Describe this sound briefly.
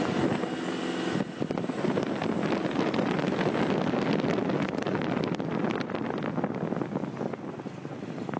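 Small vehicle engine running while driving along a street.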